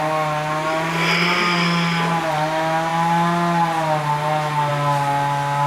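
Small gasoline engine running steadily nearby, its pitch drifting gently up and down.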